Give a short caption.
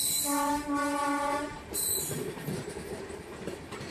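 Train running on the rails and growing louder.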